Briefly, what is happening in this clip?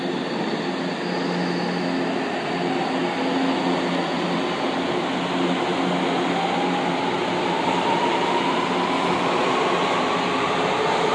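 São Paulo Metro trains running through the station with a steady rumble and low electric hum.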